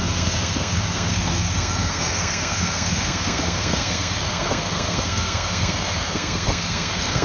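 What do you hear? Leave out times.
1960 English-built Allis-Chalmers Gleaner EA combine harvester running steadily while cutting and threshing wheat, its engine and threshing machinery giving a constant low running sound.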